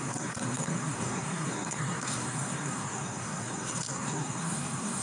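Hands handling a small plastic baggie of ashes and pressing it into a hole in grass and dirt: a few soft clicks and crinkles, the sharpest about half a second and just under a second in, and again around two and four seconds. Under it runs a steady faint high-pitched whine.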